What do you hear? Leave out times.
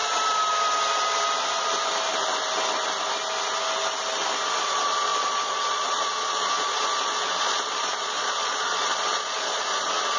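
Corded electric chainsaw starting up and cutting down through a log.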